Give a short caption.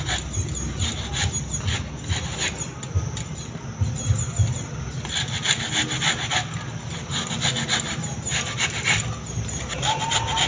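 Wax apple (jamrul) being grated by hand on a metal grater: repeated rasping strokes of the fruit across the blades, in short runs with brief pauses between them.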